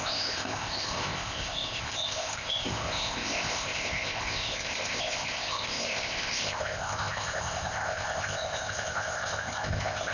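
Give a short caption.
Spring-fed stream water trickling and pouring steadily into a small koi pond.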